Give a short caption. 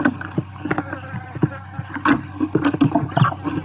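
Barn owl chicks shuffling and scrabbling in a wooden nest cavity.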